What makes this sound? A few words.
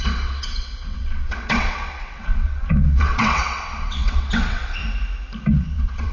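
squash ball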